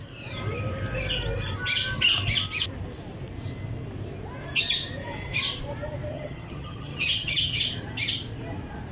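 Cockatiel chirping: three bursts of short, high chirps, two to four in quick succession each time, a couple of seconds apart.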